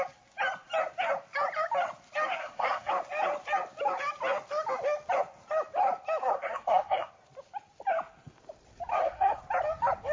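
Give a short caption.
A pack of beagles baying while running a rabbit's scent track.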